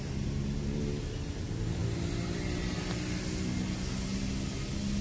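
Road traffic on a busy city street, with a nearby motor vehicle's engine running at a steady pitch over the general noise of passing cars.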